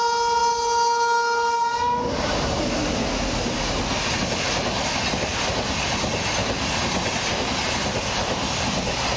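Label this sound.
train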